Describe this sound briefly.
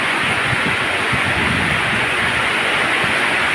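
Heavy tropical downpour: a dense, steady hiss of rain pouring onto a paved road and lawn.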